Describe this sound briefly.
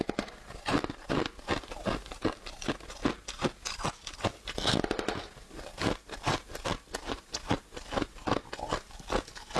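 Close-miked ASMR chewing of flaky freezer frost: continuous fast, crisp crunching and crackling.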